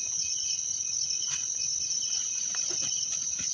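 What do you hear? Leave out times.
Night insects trilling steadily: one high continuous buzz with a lower rapidly pulsing chirp under it. Scattered light knocks and rustles come through.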